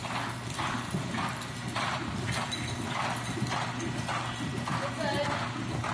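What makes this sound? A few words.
horse hooves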